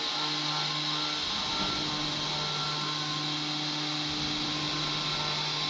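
Automatic circular metal-cutting saw sawing through a solid round steel bar: a steady hiss of the blade in the steel with a faint hum underneath.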